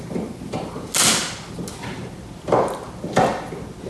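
A wolfdog crunching a hard collagen chew stick in its back teeth: sharp cracking as the stick breaks, loudest about a second in, with two more cracks near the end.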